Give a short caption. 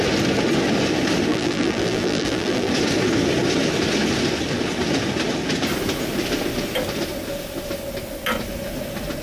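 Steam train passing.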